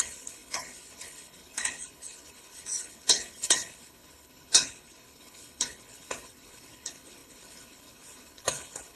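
Metal tongs clacking against a metal pot as chicken pieces are turned while they brown, about a dozen irregular sharp clicks over a faint sizzle.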